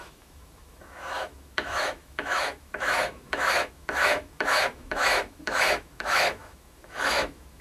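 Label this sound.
file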